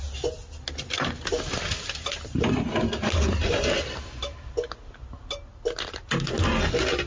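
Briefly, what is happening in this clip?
Irregular clicks, taps and light rattles of hands handling a switch and wiring connectors under a car's steering column.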